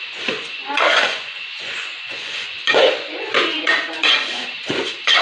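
Metal spatula scraping and rattling against an aluminium pot while stirring dry beaten rice flakes (aval) roasting in ghee, in a run of irregular strokes, busiest in the second half.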